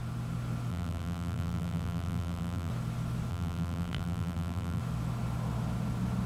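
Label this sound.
hum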